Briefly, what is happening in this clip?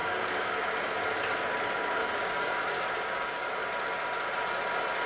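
Film projector running, its film-advance mechanism making a steady rapid clatter over a constant hum.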